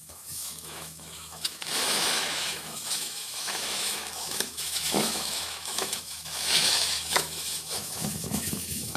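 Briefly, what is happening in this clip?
A soap-soaked sponge squeezed by hand in thick foam.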